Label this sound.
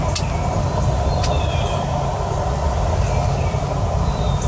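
outdoor ambience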